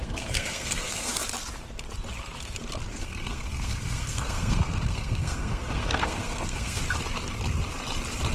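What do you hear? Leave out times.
Mountain bike ridden over a rough trail: wind buffeting an action camera's microphone, with tyre noise and scattered knocks and rattles from the bike.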